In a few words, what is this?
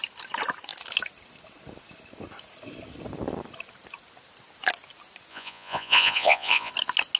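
water splashing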